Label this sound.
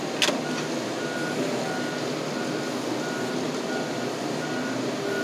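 loader tractor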